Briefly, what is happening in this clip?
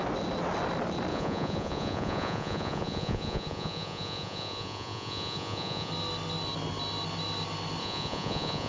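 Multirotor octocopter's motors and propellers humming steadily.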